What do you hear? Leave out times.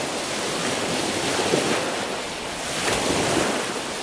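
Sea waves washing and breaking.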